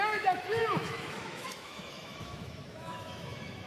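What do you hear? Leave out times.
Echoing gym sound of a youth basketball game.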